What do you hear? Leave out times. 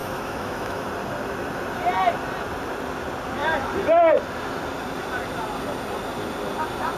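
Shouted calls from players and coaches on a football pitch over a steady background rush.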